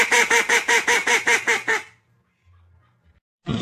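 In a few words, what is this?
animal sounds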